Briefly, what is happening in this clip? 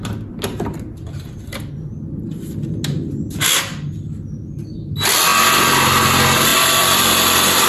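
Bar clamps ratcheted tight with a rapid run of clicks.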